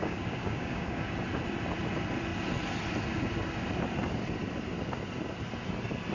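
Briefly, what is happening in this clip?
A small vehicle running steadily along a road, heard from on board: a constant engine hum with road and wind noise.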